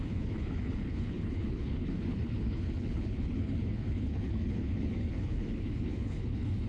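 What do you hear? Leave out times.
Union Pacific intermodal freight train rolling past at speed, a loud steady rumble of wheels on rail.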